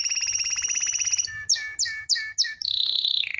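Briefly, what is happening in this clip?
Canary singing: long rolling trills broken by whistled, gliding phrases.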